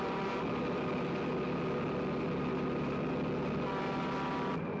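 Film sound of a heavy diesel semi truck running loud and close, with its horn sounding twice: at the start and again about four seconds in.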